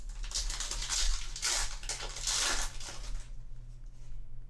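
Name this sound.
foil wrapper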